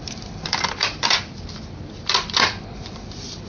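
Plastic clicks and clatter of a cassette being set into a Sony Walkman WM-GX322 and its cassette door snapped shut: a few light clicks about half a second in, then two sharp clicks in quick succession just past the middle, the loudest sounds.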